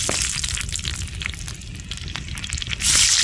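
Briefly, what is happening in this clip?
Potato wedges frying in a pan of hot oil, a loud steady sizzle.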